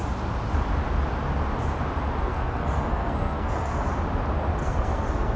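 Steady rushing outdoor background noise with a low rumble under it, and faint short high chirps scattered over it.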